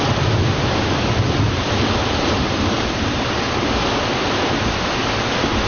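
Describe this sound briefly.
Typhoon wind and heavy rain.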